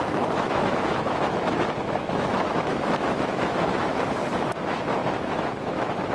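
Steady wind noise rushing over the microphone of a camera on a moving bicycle.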